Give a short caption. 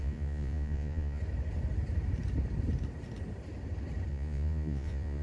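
First-generation British Railways diesel multiple unit running in towards the platform: a steady low engine rumble.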